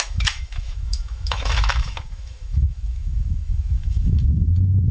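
Sharp metallic clicks and clinks as the bolt of a single-shot .22 LR youth rifle is worked by hand and a round is loaded. A low wind rumble on the microphone grows louder in the second half.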